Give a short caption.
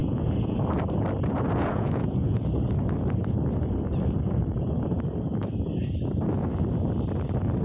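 Wind buffeting a phone's microphone: a loud, steady low rumble, with a few faint knocks.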